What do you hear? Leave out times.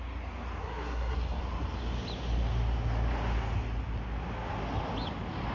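Outdoor background rumble, deep and uneven in strength.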